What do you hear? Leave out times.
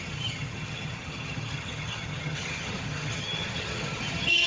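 Outdoor ambience: birds chirping over a low, steady rumble like distant traffic.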